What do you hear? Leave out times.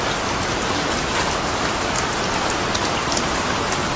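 Steady rain falling: an even hiss with many separate sharp drop ticks scattered through it.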